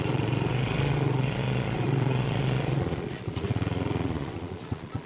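Small motorbike engine running close by with a steady low putter. It eases off about three seconds in, picks up briefly, then drops away about four seconds in.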